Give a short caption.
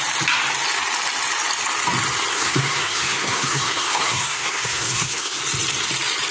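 Chunks of potato, carrot, zucchini and bell pepper tipped into an electric pressure cooker's pot and pushed about with a utensil, giving scattered soft knocks against the pot. A steady hiss runs underneath throughout.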